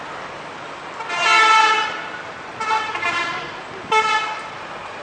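A vehicle horn honking three times, the first honk the longest and loudest. Road traffic runs underneath.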